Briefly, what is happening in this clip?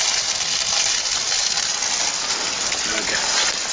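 Food sizzling in a small frying pan on a portable gas stove: a steady hiss with a fine crackle.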